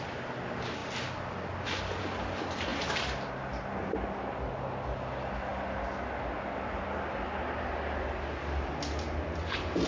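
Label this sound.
road traffic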